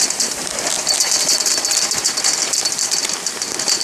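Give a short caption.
Skis sliding and scraping over packed snow while towed up a surface-lift track.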